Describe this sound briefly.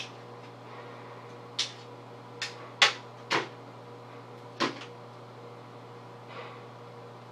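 A series of short, sharp clicks and knocks, about eight of them.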